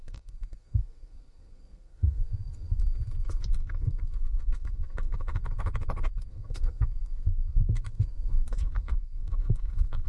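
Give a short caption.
A silicone spatula stirring and scraping thick slime mixture in a glass bowl, with dense low sticky thumps and sharp clicks against the glass.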